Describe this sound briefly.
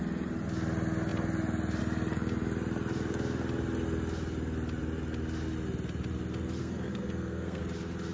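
Mountfield SP535 HW petrol lawn mower engine running steadily while mowing grass.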